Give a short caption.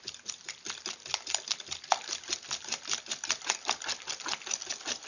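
Crepe batter being made in a glass bowl. First a wire whisk works flour through a sieve with a fast scratchy rustle.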